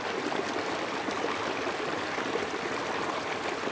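Shallow stream running over rocks, a steady, even rush of water.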